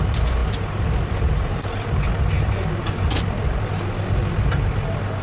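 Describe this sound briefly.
Coloured pencils working on paper, with a few sharp light clicks of pencils tapped or set down on the table.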